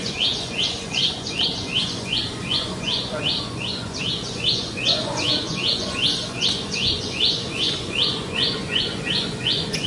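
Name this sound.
animal call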